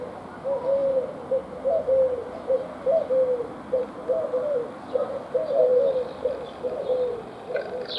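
Eurasian collared dove cooing: a long run of short, low coos repeated over several seconds, starting about half a second in.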